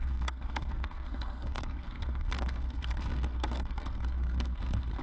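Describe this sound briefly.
Mountain bike ridden fast over a rocky trail, heard from a camera on the bike or rider: constant rattling and clicking of the bike over stones, over a steady low rumble of wind on the microphone.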